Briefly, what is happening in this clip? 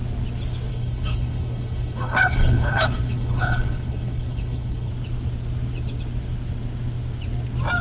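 Bird calls.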